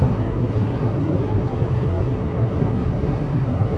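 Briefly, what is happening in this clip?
Steady road and tyre noise with engine hum from a car cruising at motorway speed, heard inside the cabin through a dashcam.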